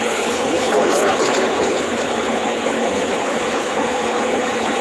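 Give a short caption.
JCB tracked excavator running steadily as it works its arm and bucket in the dirt.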